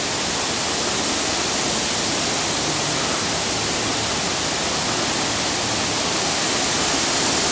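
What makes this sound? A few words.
noise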